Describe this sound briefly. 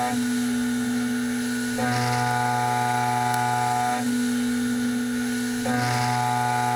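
CoroMill Plura HFSM solid carbide end mill side-milling a metal block on a CNC machining centre with a WaveForm toolpath.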